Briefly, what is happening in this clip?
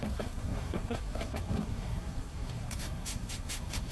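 Small paintbrush dry-brushing red paint onto textured brick wall pieces.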